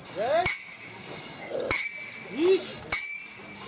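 Sledgehammer blows driving a block along a steel track, each a sharp metallic clang that rings on briefly; three strikes about a second and a quarter apart.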